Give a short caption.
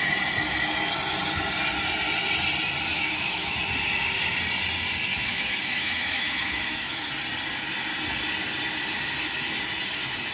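LSWR T3 class 4-4-0 steam locomotive, built 1893, moving slowly with a steady steam hiss.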